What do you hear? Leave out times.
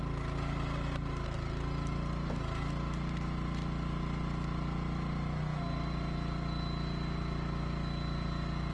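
Small gas engine of a 27-ton hydraulic log splitter running steadily.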